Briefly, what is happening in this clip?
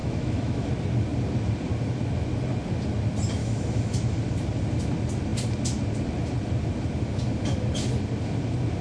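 Cummins ISL9 inline-six diesel of a NABI 40-foot transit bus, heard from on board, running steadily with a low drone.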